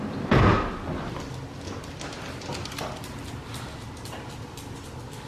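A single heavy thud about half a second in, sharp at the start and dying away quickly, followed by faint scattered clicks and taps.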